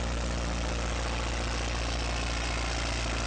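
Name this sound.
tractor engine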